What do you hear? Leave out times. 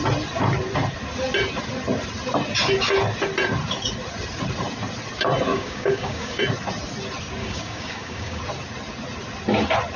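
Sliced onions sizzling in oil in a metal pot while a spatula stirs, scraping and knocking against the pot in irregular strokes.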